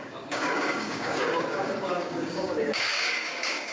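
Loaded barbell and iron plates clinking and rattling as the bar is walked back into the power rack's hooks, with a sharper metallic clank about three seconds in.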